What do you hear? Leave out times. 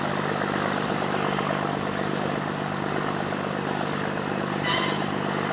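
A ship's engine running with a steady low drone, with a few brief knocks over it.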